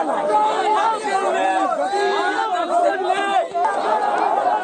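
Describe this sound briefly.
Large crowd of men shouting and talking over one another, a dense, unbroken babble of many voices.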